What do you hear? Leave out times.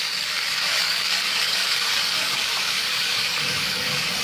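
Hot sizzler plate sizzling steadily as sauce is poured over the seafood and butter on it.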